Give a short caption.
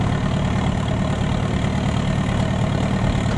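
IHC 745XLA tractor's four-cylinder diesel running under way with its muffler removed, the exhaust coming straight out of the bare stainless-steel pipe. The engine note is loud and steady.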